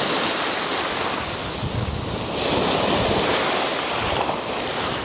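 Surf breaking and washing in over sand and rocks close by, in a continuous rush that swells and eases with each wave.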